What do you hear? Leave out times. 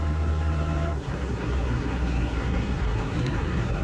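MB-trac 1300 tractor's six-cylinder diesel engine, heard from inside the cab while driving on the road. Its pitch climbs several times and falls back in between, as when pulling up through the gears, with a strong low drone underneath.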